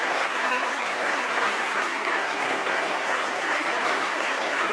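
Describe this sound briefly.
Audience applauding, a dense, even clapping that holds steady without a break.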